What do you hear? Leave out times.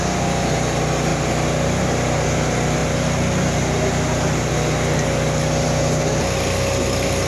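Car driving: a steady engine hum and road noise.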